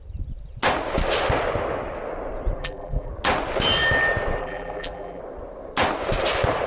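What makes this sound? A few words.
rifle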